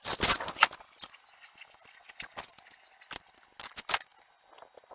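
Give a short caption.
Small hand tools and a light metal chain clicking, scraping and rattling in irregular bursts as metal hardware is worked by hand, with a few louder scrapes.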